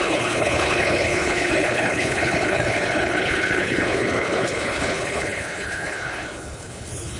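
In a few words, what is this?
milling machine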